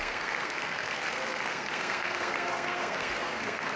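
Audience clapping steadily.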